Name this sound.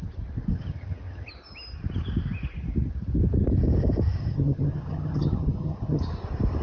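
wind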